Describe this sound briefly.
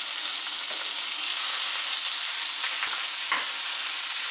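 Sliced garlic sizzling softly in oil in a nonstick frying pan, with a few sharp taps.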